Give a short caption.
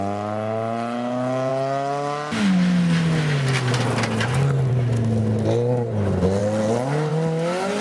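Rally cars, VW Golfs among them, driven flat out in a run of short clips. The engines rev high, their pitch climbing through each gear and dropping back at every shift or lift, with abrupt jumps in sound where the clips cut.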